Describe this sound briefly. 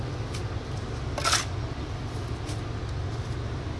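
Steel brick trowel scraping and knocking on wet cement mortar and bricks.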